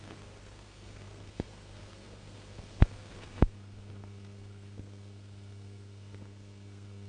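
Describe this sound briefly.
Steady hiss and low mains hum of a soundless film transfer, with a few sharp clicks.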